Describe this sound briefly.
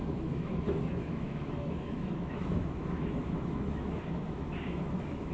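SMRT C151 metro train running at speed, heard from inside the passenger car: a steady rumble of wheels on rails and running gear.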